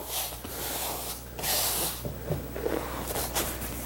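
Hands rubbing and smoothing a vinyl upholstery cover over a foam bench pad, giving soft swishing strokes: a short one near the start and a longer one about one and a half seconds in, with lighter rubbing after.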